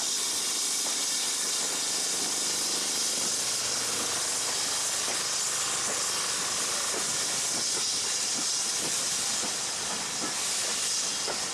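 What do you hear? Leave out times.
BR Standard Class 4 tank locomotive hissing steam as it pulls a train of coaches slowly away.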